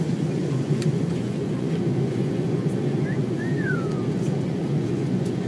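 Steady low rumble of an Airbus A330's engines and airflow, heard inside the passenger cabin while the airliner taxis after landing. A faint short falling whistle sounds a little past the middle.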